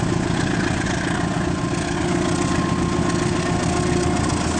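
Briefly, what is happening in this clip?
Diesel locomotive hauling a passenger train past at close range.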